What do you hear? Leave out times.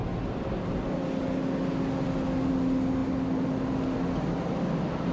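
John Deere 9500 combine running while harvesting corn.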